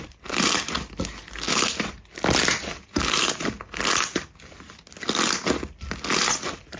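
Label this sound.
slime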